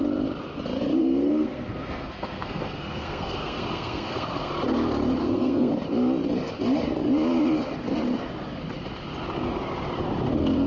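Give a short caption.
Off-road race vehicle's engine revving hard in repeated bursts.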